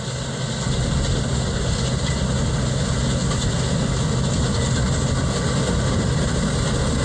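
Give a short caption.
Axial-Flow rotary combine harvesting soybeans: the diesel engine and threshing machinery run at a steady working drone.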